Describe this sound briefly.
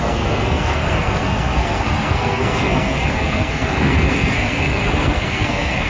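Wind buffeting the microphone, an uneven low rumble that swells and dips in gusts, over steady outdoor ambience.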